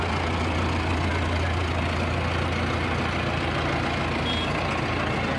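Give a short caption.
Mahindra tractor's diesel engine idling steadily.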